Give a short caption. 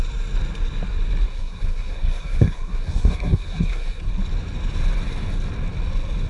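Chain-drive electric mountainboard rolling fast over a dirt and gravel track, its wheels rumbling on the ground under heavy wind noise on the microphone. Sharp knocks from bumps come now and then.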